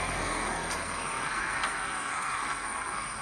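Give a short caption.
A passing motor vehicle.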